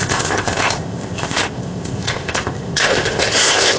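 Plastic colour gel crinkling and rustling as it is slid into a par can's metal gel frame. A few light clicks of handling come first, then a louder crinkle about three seconds in.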